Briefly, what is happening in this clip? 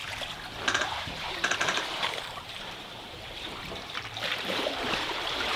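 Water rushing and splashing along the bow of a catamaran under way, swelling louder a few times.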